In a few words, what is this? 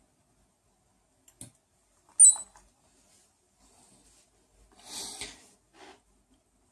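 buzzer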